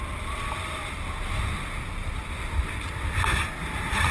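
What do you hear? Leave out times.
Wind rumbling on the microphone and skis sliding over snow-covered ice while kite skiing.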